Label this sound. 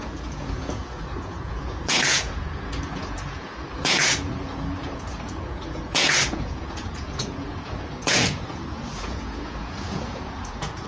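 nail gun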